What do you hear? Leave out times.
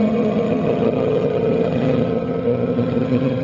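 Honda CRX race car's four-cylinder engine heard from inside the cockpit, pulling hard under full throttle.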